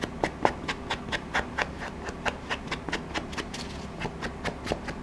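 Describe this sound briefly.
Foam ink blending tool dabbed rapidly against the edges of a paper card, quick runs of light taps broken by short pauses, with a few sharper clicks.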